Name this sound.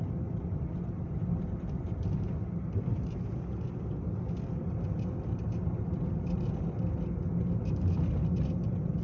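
wind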